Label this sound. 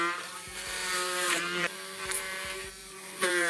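immersion blender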